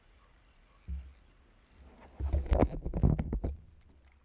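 Sounds of fighting a hooked fish from a kayak: a dull thump about a second in, then a rough burst of irregular knocks and splashy noise lasting about a second and a half, which then fades.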